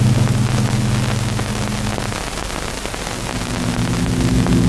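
A low steady hum of a few deep tones fades out about halfway through, over a faint crackle of scattered clicks typical of an old film soundtrack. A new low hum of several tones rises in over the last second or two.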